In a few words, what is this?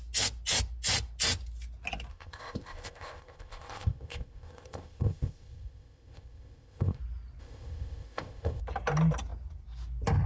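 spray can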